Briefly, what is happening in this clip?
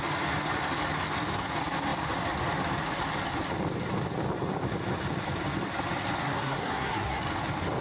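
A vehicle engine running steadily, with a constant rumble.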